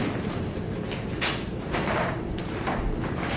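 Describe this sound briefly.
Handling noises of a plush dog bed being pushed into a metal wire dog crate and settled: several brief scrapes and light knocks with fabric rustling.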